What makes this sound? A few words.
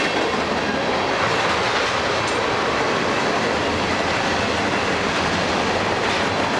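freight train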